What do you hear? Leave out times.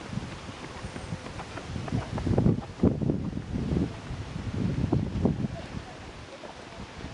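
Wind buffeting the microphone: a loud, irregular low rumble that comes in gusts.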